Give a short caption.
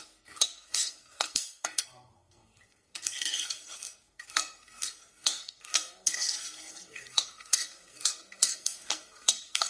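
Flat metal spatula scraping and stirring raw peanuts as they roast in a heavy black pan: irregular scrapes against the pan and the rattle of the nuts.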